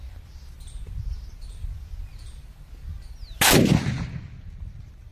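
A homemade plastic-bottle bomb exploding with one sharp, loud bang about three and a half seconds in, the blast dying away over about a second.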